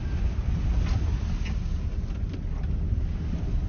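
Pickup truck crawling over a wet, rough gravel trail, heard from inside the cab: a steady low rumble of engine and tyres, with a few sharp ticks and knocks about a second to two seconds in.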